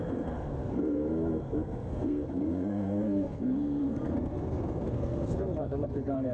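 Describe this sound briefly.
Dirt bike engine heard close up from the rider's own bike, revving up and down over and over as it is ridden along a rough hillside track; the revving settles to a steadier note in the later part.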